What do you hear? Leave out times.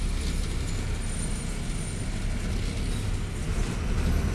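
Bus engine and road noise heard from inside the moving bus cabin: a steady low rumble.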